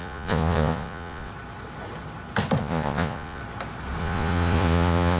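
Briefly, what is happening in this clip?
Heil 5000 rear-loader garbage truck: Christmas trees land in the hopper with a few knocks and rustles.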